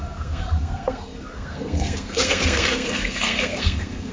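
Coconut water pouring out of a freshly opened young coconut into a plastic bowl, for about a second and a half starting about two seconds in.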